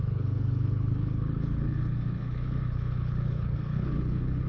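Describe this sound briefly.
Sport motorcycle engine running while riding in traffic.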